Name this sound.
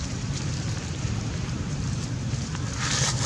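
leaves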